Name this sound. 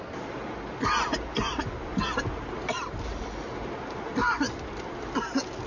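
cough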